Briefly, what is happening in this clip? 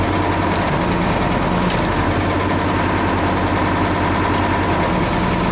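Tractor engine running steadily, powering a hydraulic log splitter.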